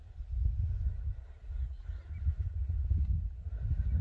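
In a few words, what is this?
wind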